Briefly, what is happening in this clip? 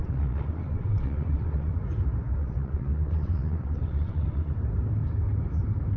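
Steady low background rumble, with faint light ticks scattered through it.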